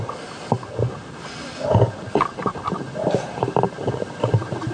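Apples being bitten and chewed: a string of sharp, crisp crunches and wet mouth noises at irregular intervals.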